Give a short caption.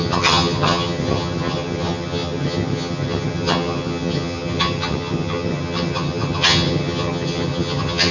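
Scattered light metallic clicks and scrapes of a screwdriver on an old electrical outlet's terminal screws and of its wires being taken off.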